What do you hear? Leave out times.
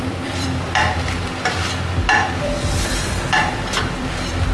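Ground meat sizzling as it is stirred in a stainless steel pan.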